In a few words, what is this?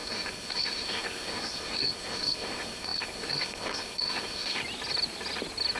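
cricket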